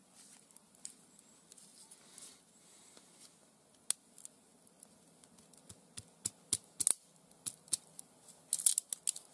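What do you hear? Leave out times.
Dry kindling sticks being split with a knife and snapped by hand.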